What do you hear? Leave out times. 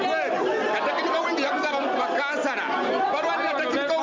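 Speech only: a man talking loudly and excitedly, with several other voices talking over him at the same time.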